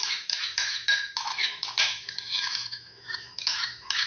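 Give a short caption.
A utensil clinking and scraping against the rim of a plastic blender jar while creme de leite is scraped in from its carton.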